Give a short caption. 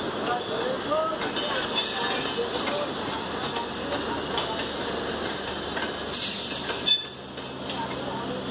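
Electric suburban train (EMU) running on the rails, heard from on board, with continuous wheel and running noise.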